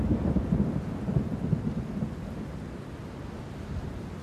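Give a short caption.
Steady rain with low rolls of thunder swelling several times.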